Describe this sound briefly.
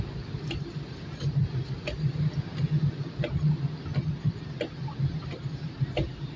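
Steady low road and engine noise inside a car moving on a wet road, with scattered sharp ticks at irregular intervals, consistent with raindrops striking the windshield.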